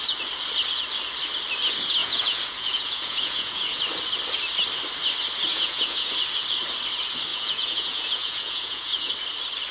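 A flock of young chicks peeping together: a dense, continuous chorus of short, high-pitched cheeps from many birds at once.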